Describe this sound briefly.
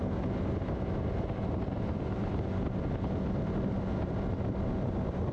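Honda FourTrax Foreman ATV's engine running steadily at cruising speed, with wind buffeting the microphone.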